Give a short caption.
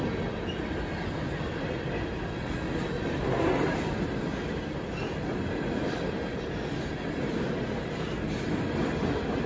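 CSX freight train of coal hopper cars rolling past close by.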